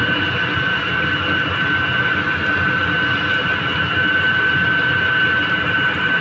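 A small fan motor running steadily: an even whir with a steady high whine over it.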